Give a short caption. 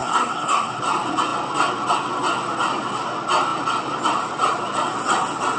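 Steady, choppy static hiss from a ghost-hunting 'black box' spirit device, with no clear voice in it.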